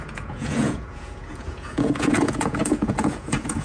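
Nightstand drawer pulled open: a quick run of small clicks and knocks from the drawer sliding and rattling, starting about halfway through.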